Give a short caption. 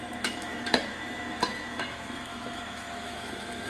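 KitchenAid stand mixer running a meat-grinder attachment, a steady motor whine as rabbit meat is forced through the grinder.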